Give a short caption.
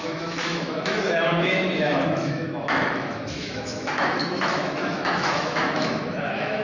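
Table tennis rally: the ball clicking off the paddles and the table in quick, repeated hits.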